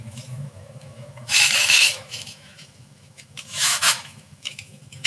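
Utility knife drawn along a metal ruler, cutting through a 3D brick wallpaper sheet: two short scraping strokes about two seconds apart.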